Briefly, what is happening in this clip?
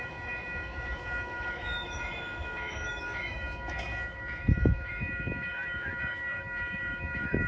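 Level-crossing warning bell ringing steadily as a freight approaches.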